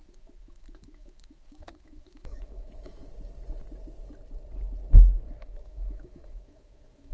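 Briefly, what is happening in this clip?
Muffled underwater sound from a camera in a waterproof housing: a steady low rumble of moving water with several sharp knocks against the housing.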